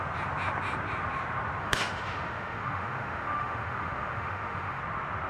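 A duck call blown in a quick run of about eight short quacks, followed a moment later by a single sharp crack, the call-and-shot a helper uses to set up a mark for a retriever. All of it sits over a steady background hiss.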